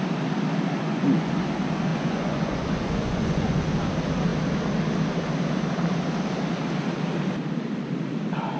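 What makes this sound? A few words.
waterfall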